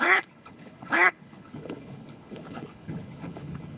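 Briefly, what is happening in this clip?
A duck quacking over and over.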